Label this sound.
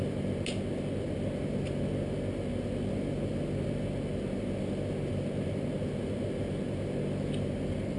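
knife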